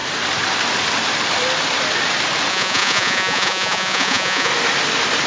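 Steady rush of water from several small man-made waterfalls pouring over rockwork and splashing into a pool.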